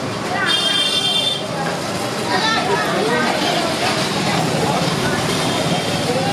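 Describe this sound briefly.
Busy street ambience at a market stall.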